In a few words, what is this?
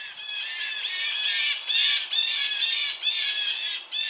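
blue jay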